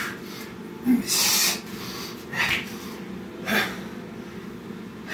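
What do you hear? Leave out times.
A man breathing hard during burpees.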